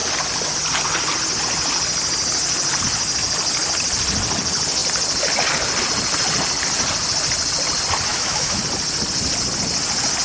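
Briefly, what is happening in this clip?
Wind buffeting the microphone, with lake water lapping at the shore.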